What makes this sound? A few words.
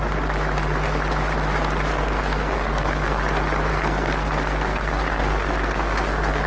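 crowd applause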